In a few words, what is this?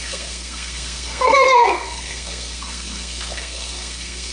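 water tap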